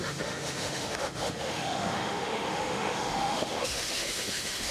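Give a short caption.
Vacuum cleaner running, its hose and crevice tool sucking along the car's rear seat and rubber floor mat.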